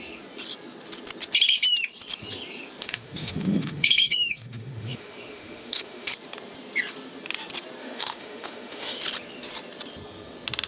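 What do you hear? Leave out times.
Bricklaying with a steel trowel: a steady run of sharp clicks, knocks and scrapes as mortar is spread and bricks are set and tapped into place.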